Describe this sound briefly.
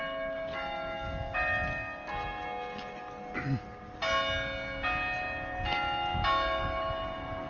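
Church tower bells chiming.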